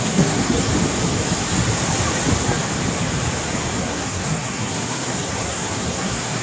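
Steady wash of surf breaking on a beach, with wind buffeting the microphone.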